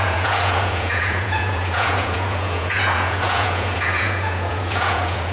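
A large swinging church bell and its steel bell frame in the belfry of Trier Cathedral clicking and knocking in time with the swing, about every two-thirds of a second, each knock with a light metallic ring, over a steady low hum.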